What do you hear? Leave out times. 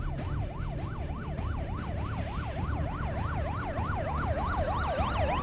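Police siren in a fast yelp.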